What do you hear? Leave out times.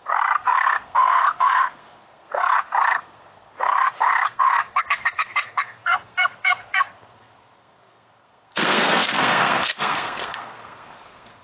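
Wild turkey gobblers gobbling in rapid rattling runs, over and over.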